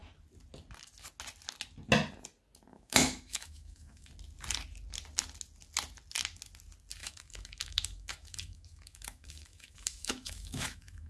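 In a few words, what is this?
plastic bag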